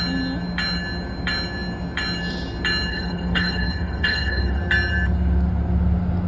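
An MBTA commuter train's bell ringing steadily, about three strokes every two seconds, stopping about five seconds in. Under it runs the low rumble of the diesel locomotive, which grows louder near the end as the train pulls out.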